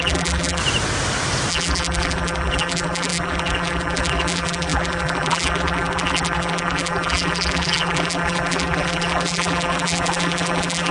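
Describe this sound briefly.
A steady hiss of outdoor ambience with small animal chirps.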